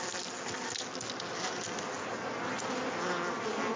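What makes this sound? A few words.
honeybee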